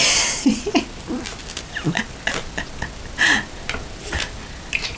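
A domestic cat making a few short grunts and chirps while it plays. A brief rustle of a hand stroking its fur comes at the start.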